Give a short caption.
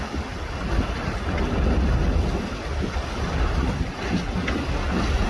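Strong wind buffeting the microphone on a small boat at sea in rough water, with the rush of waves beneath. The gusting west-monsoon wind is loud and continuous, heaviest in the low rumble.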